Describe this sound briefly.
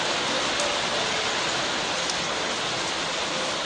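Steady rain falling outdoors, an even constant hiss.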